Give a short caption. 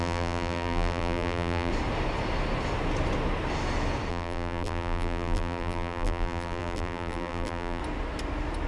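Steady road and engine noise inside a car driving at speed, as picked up by a dashcam's microphone.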